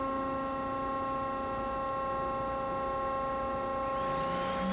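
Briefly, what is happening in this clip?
Accurpress 71008 100-ton hydraulic CNC press brake running with its hydraulic pump motor giving a steady hum and whine.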